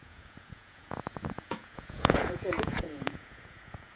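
A quick run of light taps or clicks lasting under a second, then a sharper click followed by a brief wordless voice sound.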